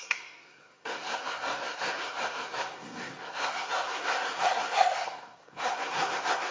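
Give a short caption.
Thin-bladed hand saw cutting off the protruding ends of a stool's round wooden stretchers flush with the legs, in four runs of quick, even strokes with short pauses between them.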